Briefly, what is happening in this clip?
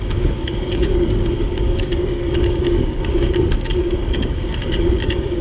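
Steady street traffic and road noise heard while riding a bicycle along a town road, with a low rumble throughout.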